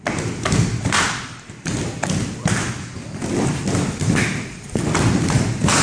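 Taekwondo sparring: a string of irregular dull thuds as kicks and punches land on padded chest protectors and feet stamp on the foam mats, a couple of hits a second.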